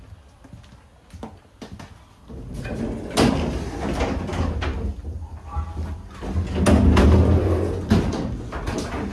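Doors between passenger coaches being pushed open and banging shut as someone walks through. There are light clicks at first, then from about a quarter of the way in a loud low rumble with several sharp bangs; the loudest comes about two-thirds in.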